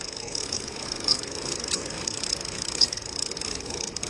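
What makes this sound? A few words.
fishing reel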